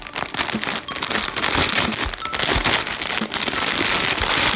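Thin clear plastic bag crinkling irregularly as a plush toy is worked out of it by hand, loudest about two seconds in.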